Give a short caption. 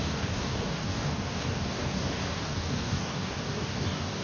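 Thunder from a very close lightning strike.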